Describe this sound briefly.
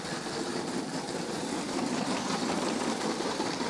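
Lego City high-speed passenger train's battery-powered train motor running.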